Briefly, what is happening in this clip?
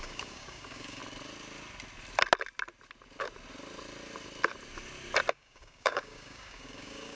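Dirt bike engine ridden over a forest trail, revving up and down with the throttle, heard through a bike-mounted camera.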